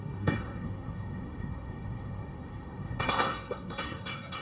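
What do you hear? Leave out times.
Stainless steel pot lid and kitchenware clinking.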